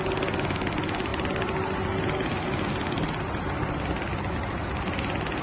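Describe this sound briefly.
Sokee 360-degree computerised template sewing machine stitching, a fast, even needle rattle as the carriage drives the template under the head. The rattle comes and goes as the head traces the pattern, over the steady run of the machine's motors.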